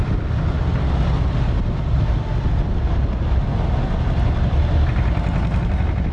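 SAME tractor's diesel engine running steadily as the tractor drives along, a dense, loud low rumble.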